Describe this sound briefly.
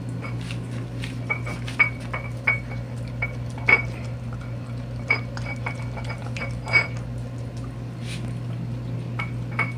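A dog eating wet food from a metal bowl, the bowl clinking and ringing briefly in many short, irregular clinks, over a steady low hum.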